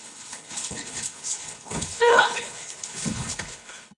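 Scattered knocks and bumps from movement on a floor, with a short high cry a little past two seconds in.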